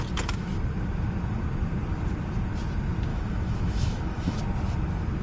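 Steady low rumble of background noise inside a stationary vehicle's cabin, with a few short clicks in the first half second.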